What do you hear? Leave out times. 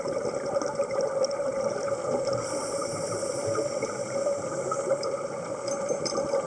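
Underwater ambience of a scuba dive.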